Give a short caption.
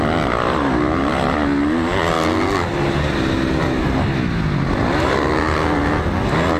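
Dirt bike engine ridden hard round a motocross track, revving up and falling back over and over with the throttle and gear changes.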